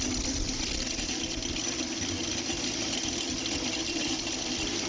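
Electric centrifugal oil spinner running steadily, its stainless drum spinning freshly fried shredded beef floss to fling out the frying oil.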